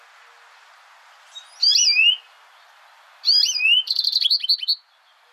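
American goldfinch calling: a sweet, bending call about two seconds in, then another about a second later that runs on into a quick series of short notes. A faint steady hiss lies underneath.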